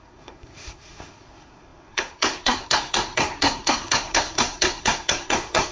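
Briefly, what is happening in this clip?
Hammer striking a seam separator to drive it into the spot-welded seam of a car's steel quarter panel. A few light taps come first.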